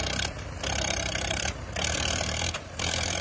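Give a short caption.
Two old tractor diesel engines, a Mahindra and a Ford, running hard under full load in a tug-of-war, rear tyres spinning and digging into sand.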